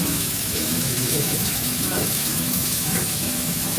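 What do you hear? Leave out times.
Food sizzling and frying in hot fat: a steady hiss with no pause, with faint low murmur beneath it.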